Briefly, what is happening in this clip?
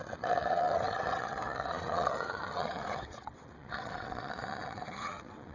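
Pit bull-type dogs growling in play while tugging a stick between them.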